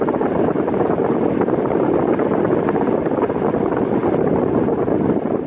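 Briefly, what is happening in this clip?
Arno Silence Force VF40 table fan running at its lowest speed: a steady rush of air from the blades, blowing onto the microphone.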